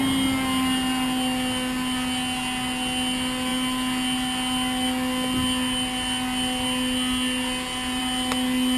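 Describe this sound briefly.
A machine running steadily in the background, a constant buzzing hum. A few faint clicks from hand work on the saw's small parts.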